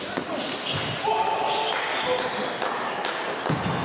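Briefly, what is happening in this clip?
Table tennis play: the celluloid-type plastic ball clicking sharply on bats and table in repeated rallies, over a steady murmur of voices in a large hall.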